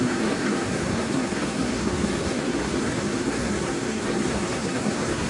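Four-line 1/6-fold napkin tissue machine running: a steady mechanical hiss and hum with no breaks.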